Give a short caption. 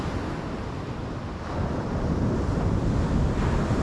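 Surf breaking on a sandy beach.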